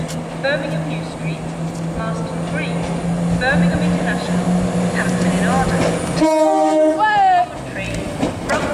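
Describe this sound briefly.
Passenger trains at a station. A Class 170 Turbostar diesel unit runs with a steady engine hum.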